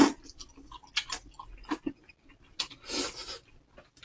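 Ramen noodles being slurped, once at the start and again about three seconds in, with chewing and small clicks between.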